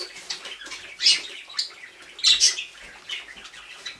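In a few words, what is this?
canary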